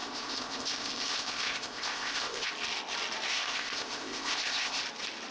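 White paper wrapping crinkling and rustling as it is pulled open by hand, with several sharper crackles along the way.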